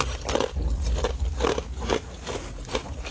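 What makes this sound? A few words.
ice chewing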